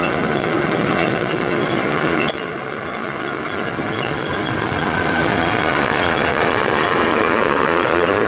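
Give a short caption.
Peterbilt semi truck's diesel engine running as the rig pulls slowly past, growing louder as it nears and passes close by.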